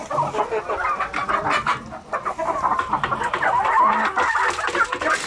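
A flock of Sampin native chickens, hens and a rooster, clucking over and over while they crowd a hanging feeder at feeding time, with scattered short clicks among the calls.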